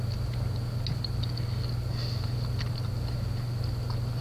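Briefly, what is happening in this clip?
Steady low hum with a thin high whine above it, dotted with faint scattered clicks and ticks.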